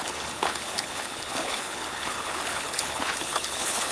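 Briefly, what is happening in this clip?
Small waves lapping on a pebble shore.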